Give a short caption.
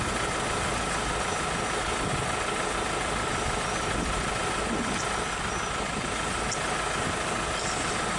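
A vehicle engine idling steadily with a low hum, with a few faint high chirps over it.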